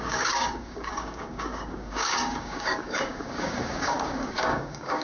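Steel scribe scratching marking lines into steel plate along a straightedge: several short, uneven scraping strokes.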